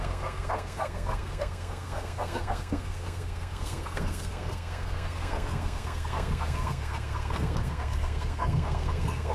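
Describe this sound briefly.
Large dog panting hard as it jogs close beside a car, over the steady low hum of the car driving slowly.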